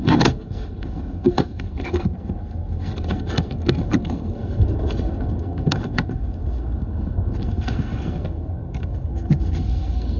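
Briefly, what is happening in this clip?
Plastic interior door sill trim being worked loose with a trim pry tool.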